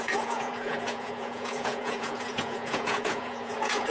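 Paintbrush bristles sweeping dust off a switched-mode power supply's sheet-metal casing: a run of short scratchy strokes, with a few louder clicks of the metal about a third of a second in, around three seconds in and just after four seconds.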